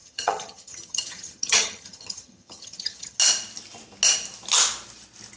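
Metal spoon clinking and scraping against a glass bowl while stirring chicken pieces into a raw-egg marinade, with about five louder knocks at irregular intervals.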